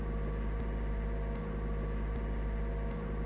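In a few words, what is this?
car engine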